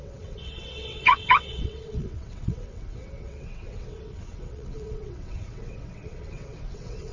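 Pigeons cooing over and over in the background, with two short, loud, high calls from another bird about a second in. A steady low rumble runs underneath.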